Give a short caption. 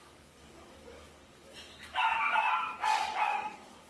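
A dog barking.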